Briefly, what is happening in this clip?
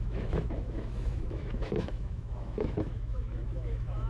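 Outdoor market ambience: a steady low hum and background chatter, with a few sharp knocks and rustles as a cardboard shoebox and football boots are handled close to the microphone.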